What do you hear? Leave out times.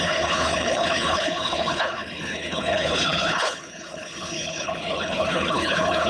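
Horizontal directional drilling rig's engine running steadily.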